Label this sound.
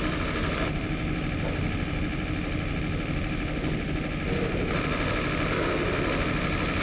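engine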